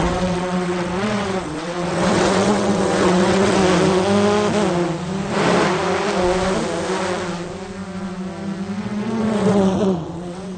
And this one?
drone DJI
DJI quadrotore drone flying with variations around the microphone.
Recorded with Schoeps MS, reduced to LR stereo
recorded on Sounddevice 633
France, 2021
DJI, drone, field-recording